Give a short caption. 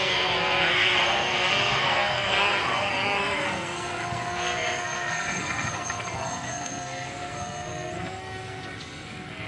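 Electric RC model plane's motor and propeller running under power through launch and climb-out, the pitch shifting as the throttle changes.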